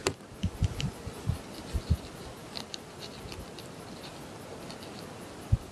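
A buck deer grazing close by, cropping and chewing grass: soft crunching and tearing clicks, frequent in the first couple of seconds, then sparser.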